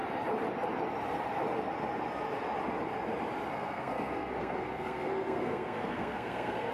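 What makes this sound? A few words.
train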